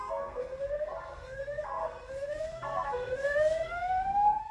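Ambulance siren going by: a wail that sweeps up in pitch about once a second, broken by four short steady blasts, then changes to one long slow rise near the end.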